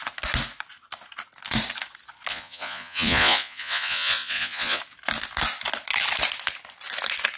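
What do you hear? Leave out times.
The wrapper of an L.O.L. Surprise Mini Sweets toy package being torn and peeled open by hand, with crinkling and rustling in irregular bursts.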